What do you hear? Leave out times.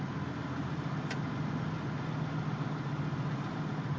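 Heavy-haul truck and trailer moving slowly: a steady low engine drone that swells and eases a little over time.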